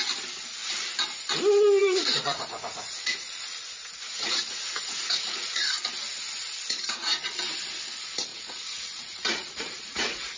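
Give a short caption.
Noodles being stir-fried in a steel kadai.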